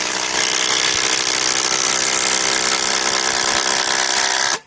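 Ryobi P238 brushless impact driver on speed three hammering a large lag bolt into a 4x6 wooden beam, running steadily and then cutting off suddenly near the end as the bolt is driven home. It drives the bolt without struggling.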